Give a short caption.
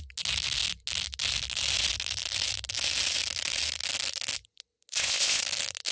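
Hook-and-loop (Velcro) tape ripping: a red loop strip peeled from a black hook strip, giving a crunchy, crackling rip close to the microphone. It comes in a run of bursts, each broken off sharply by a short dead gap, about a dozen times.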